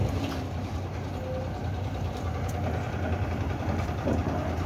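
Large diesel dump truck's engine idling steadily, a low, even running sound.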